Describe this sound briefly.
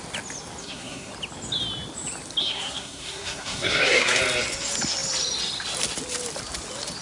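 Zwartbles lambs bleating: about five quavering bleats spread through.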